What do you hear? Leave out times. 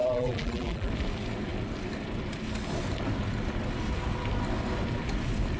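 Wind rumbling on the microphone and road noise while riding a bicycle.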